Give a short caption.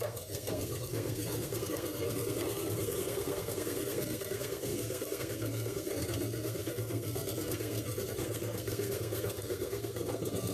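Domestic sewing machine stitching a seam through layered lining cloth and sponge. A few clicks come as the work is set under the foot.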